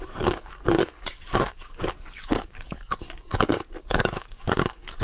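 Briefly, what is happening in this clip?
Crushed ice being bitten and chewed, a dense, irregular run of sharp crunches and cracks that continues throughout.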